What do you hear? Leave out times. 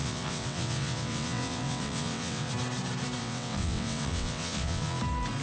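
A small folded piece of sandpaper is rubbed rapidly back and forth along the cut edge of a vegetable-tanned leather piece, making a quick, even run of scratchy sanding strokes. This is edge sanding, done to smooth the leather edge before finishing.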